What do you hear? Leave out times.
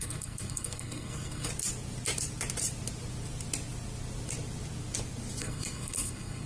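Light, scattered clicks and scrapes of a small screwdriver working the screws that hold the CPU heatsink on a laptop mainboard.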